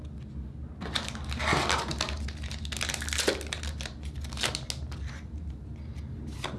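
Trading-card booster pack wrapper crinkling as it is opened by hand, starting about half a second in and busiest for about four seconds, with some cards rustling.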